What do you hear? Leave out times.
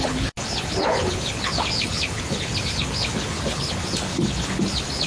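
Birds chirping: a steady run of short, high chirps, with occasional lower calls.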